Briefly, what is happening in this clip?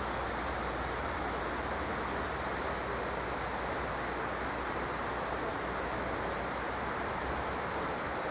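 Steady rush of water pouring down the granite walls of a 9/11 Memorial reflecting pool, a constant even roar of falling water.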